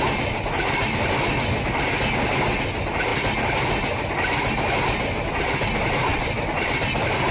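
LHB passenger coaches of a Humsafar express passing close at speed: a loud, steady rumble of steel wheels on rail, with a rhythmic clickety-clack that pulses about once a second.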